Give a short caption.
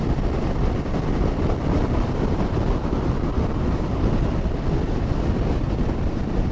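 Yamaha YZF1000R Thunderace motorcycle on the move: a steady rush of wind over the microphone with the bike's inline-four engine running underneath, holding an even speed.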